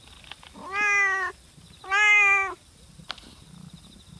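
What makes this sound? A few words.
cat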